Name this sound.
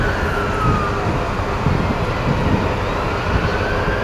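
siren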